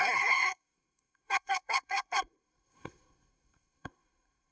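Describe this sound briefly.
Goose honks, loud and close.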